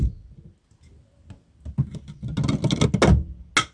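A thump, then a quick run of hard plastic clicks and rattles from the Citroën C15's dashboard under a hand, loudest about three seconds in, followed by two single clicks.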